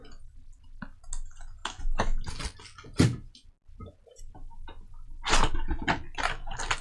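A cardboard trading-card hobby box being handled: taps and rustling, a thud about three seconds in as the box is set down, then from about five and a half seconds a run of crinkling and scraping as the box flap is opened and foil-wrapped packs are slid out.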